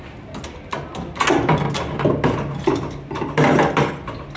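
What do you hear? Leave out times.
Tube cutter being turned around a copper pipe: a run of metallic scraping clicks.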